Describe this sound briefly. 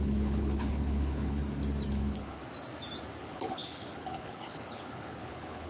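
Metal spoon clinking against glass jars and an aluminium pot as cooked apples in syrup are spooned into canning jars, a few sharp separate clinks.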